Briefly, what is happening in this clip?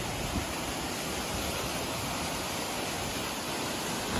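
Sheet-wave surf simulator running: a steady, loud rush of pumped water sheeting up the ramp and breaking into whitewater around the bodyboards.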